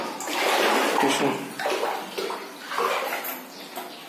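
Floodwater sloshing and splashing as someone wades through a flooded room, a surge of water noise with each stride, about once a second.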